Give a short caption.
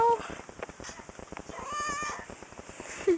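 A domestic tabby cat meowing repeatedly right at the microphone.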